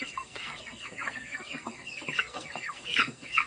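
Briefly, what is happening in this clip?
A flock of young white chickens peeping and clucking, many short, falling high-pitched cheeps one after another.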